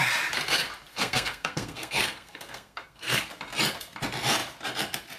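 Hand gouge cutting into a plywood woodcut block: a series of short scraping strokes, about one or two a second, as wood is carved away.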